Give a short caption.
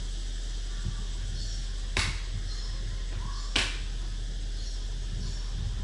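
Wooden xiangqi pieces being placed and moved on a cardboard board, giving a handful of sharp, irregular clicks.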